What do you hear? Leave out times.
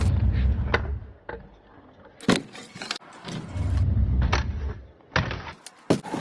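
Stunt scooter wheels rolling over skatepark ramps and concrete in several rumbling runs, broken by sharp clacks of the deck and wheels landing or striking metal edges.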